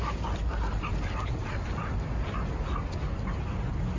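Two pit bull-type dogs making short whining and grunting play noises as they wrestle and tug, several a second at first and scattered after, over a steady low rumble.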